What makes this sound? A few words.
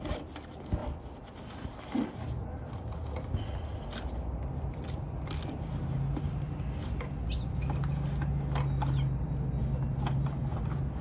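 hand tools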